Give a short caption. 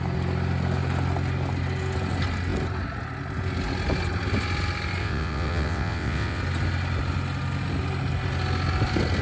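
Turbocharged diesel engine of a New Holland LX885 Turbo skid steer running steadily, its note shifting a few times as the engine speed changes.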